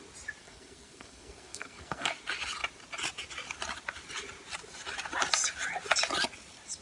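Soft, close-up handling of a cardboard flip-top cigarette box (L&M Menthol 100's) as it is opened: a dense run of crackly taps and rustles in the second half.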